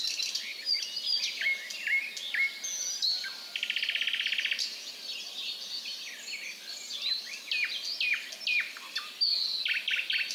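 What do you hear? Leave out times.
Several birds chirping and calling: many quick, sharp chirps overlapping.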